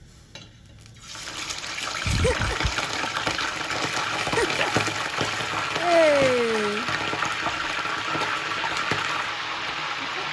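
Pieces of fish going into hot cooking oil, which breaks into a loud, steady sizzle about one and a half seconds in and keeps frying. A short downward-sliding tone cuts through near the middle.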